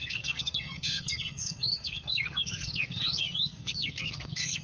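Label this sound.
magpie-robin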